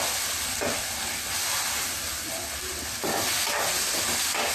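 Tomato and green chilli masala frying in a metal kadai with a steady sizzle, while a metal spoon stirs it, scraping and knocking against the pan several times. The sizzle gets louder about two and a half seconds in.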